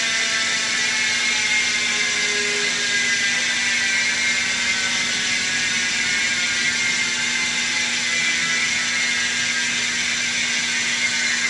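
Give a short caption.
Hunt TrailWide rear hub coasting: after a few clicks from the turning drivetrain.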